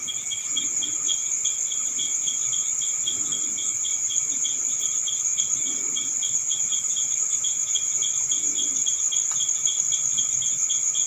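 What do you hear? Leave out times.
Night chorus of crickets and other insects: several steady high-pitched trills layered together, one of them pulsing rapidly and evenly.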